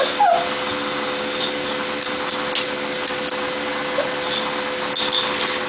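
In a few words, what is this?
puppy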